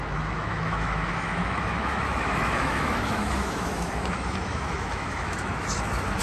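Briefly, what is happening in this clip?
Road traffic on a city street: a steady rumble of cars, with several vehicles growing louder and fading as they pass close by.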